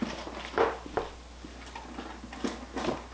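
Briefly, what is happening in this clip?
Scattered clicks and knocks of a Mercury 9.9 EFI outboard's top cowling being unlatched, worked loose and lifted off.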